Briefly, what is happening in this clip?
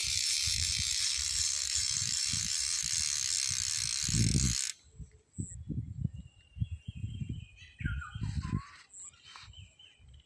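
A small fishing reel's ratchet buzzing as the spool spins fast.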